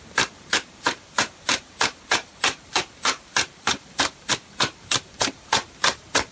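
A deck of tarot cards being overhand-shuffled by hand, small packets of cards slapping onto the deck in a steady rhythm of about three sharp clicks a second. The loudest click comes near the end.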